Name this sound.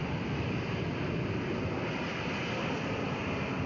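jet engine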